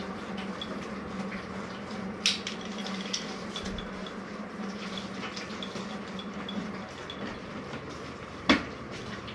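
Puppies eating from small bowls on a tile floor, the bowls clinking and scraping under their muzzles, with two sharp knocks of a bowl, about two and a half seconds in and near eight and a half seconds in, the second the louder. A low steady hum runs underneath.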